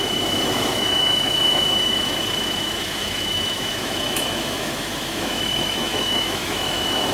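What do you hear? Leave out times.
High-velocity pet force dryer running steadily: a rush of air with a constant high whine.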